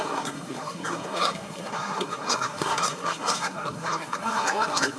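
A flock of geese honking, many short calls overlapping without a break.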